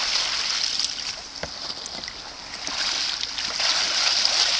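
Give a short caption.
Water splashing and sloshing as a kayaker rolls a red kayak over and back up again and again.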